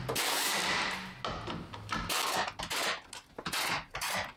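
Quarter-inch impact tool running bolts out: one longer run of about a second near the start, then a string of short bursts as it spins out the 10 mm fasteners of a truck's active grille shutter.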